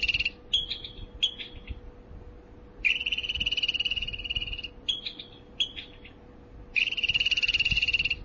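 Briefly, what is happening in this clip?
Chickens clucking rapidly.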